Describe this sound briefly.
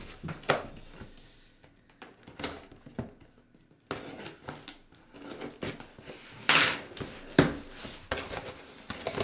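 Cardboard shipping box being opened by hand.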